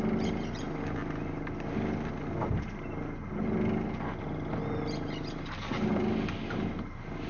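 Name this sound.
outboard motor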